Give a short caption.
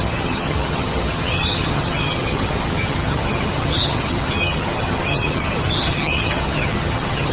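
Steady rain hiss with small birds chirping over it: short, high calls scattered through the whole stretch, sometimes in quick clusters.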